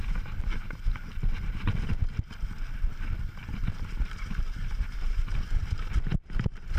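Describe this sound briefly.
Mountain bike riding over a rough, rocky trail: a steady low rumble with frequent knocks and rattles as the bike hits roots and rocks.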